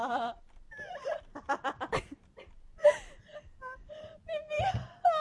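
A woman's uncontrollable laughing fit heard over a Skype call: short, high-pitched bursts of laughter with breaths between them.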